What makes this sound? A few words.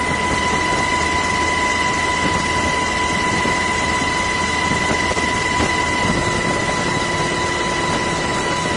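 aircraft engine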